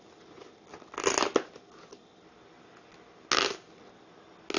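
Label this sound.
packing tape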